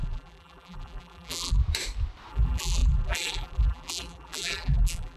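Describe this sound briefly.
Click-type torque wrench clicking as it reaches the set torque on the crown wheel bolts of a differential centre.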